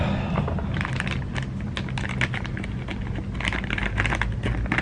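A small parts box and a clear plastic bag being handled and opened: quick, irregular clicks and crinkles in short clusters.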